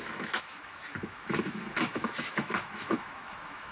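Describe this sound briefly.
Irregular plastic clicks and knocks of snap-on covers being pushed and fitted over bus bars on a 12-volt electrics board, in quick clusters with short pauses between.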